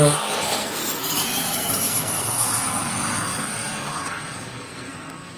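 JetCat kerosene turbine of a large-scale RC Hawker Hunter model jet coming in to land, its high whine falling steadily in pitch while the overall sound fades.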